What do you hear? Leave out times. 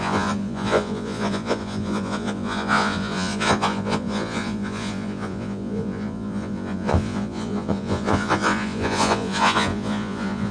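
Handling noise from an empty glass ink bottle and its cardboard box turned and rubbed in the hands.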